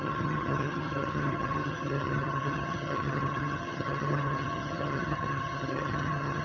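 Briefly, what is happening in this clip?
A few knocks.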